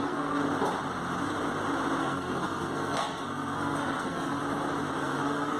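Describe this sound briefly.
The diesel engine of a 1998 JCB 803Plus mini excavator running steadily while it works its arm and bucket, with a few sharp knocks and clanks from the digging.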